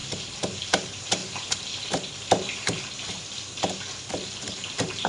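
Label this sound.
mortar and pestle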